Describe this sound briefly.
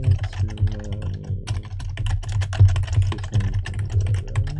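Rapid typing on a computer keyboard, many quick keystroke clicks in a steady stream as a chat message is typed.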